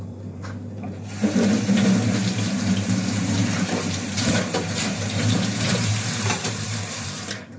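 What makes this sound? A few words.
water tap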